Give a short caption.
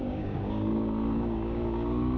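Yamaha XT250's air-cooled 250 cc single-cylinder engine running under way, its pitch rising and falling again and again as it accelerates and eases off.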